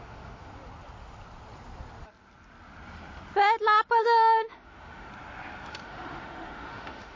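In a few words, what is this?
human voice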